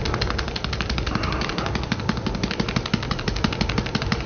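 Fine model-railway ballast shaken from a bag tapped by fingers, the grains pattering onto the track and baseboard in a rapid, irregular run of small ticks.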